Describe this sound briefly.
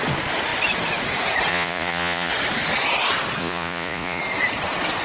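Sea surf washing in over shallow sand, a steady rush of breaking waves.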